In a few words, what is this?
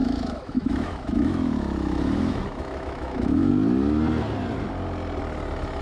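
motorcycle engine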